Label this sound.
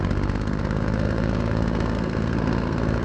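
engine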